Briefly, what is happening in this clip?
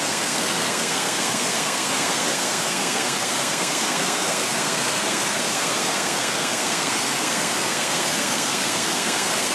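Mekong River cascades and rapids pouring over rock ledges: a steady, even rush of whitewater that does not change.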